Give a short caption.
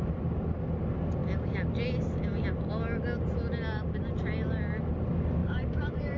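Steady low drone of a pickup truck's engine and tyres heard from inside the cab while driving on the highway, with a voice over it.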